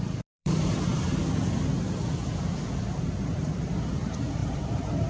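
Steady outdoor background noise with no distinct event, cut off by a brief gap of silence about half a second in, then resuming.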